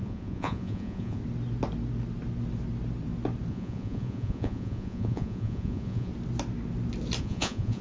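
Scattered light clicks and taps from a cardboard product box being handled and its seal worked at, about one a second, with a quicker run of sharper clicks near the end. A steady low hum runs underneath.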